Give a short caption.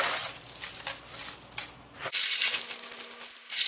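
Dry mini lasagna noodles pouring and rattling out of a cardboard box into a baking dish in several short bursts, as the box is tipped and shaken over the pan.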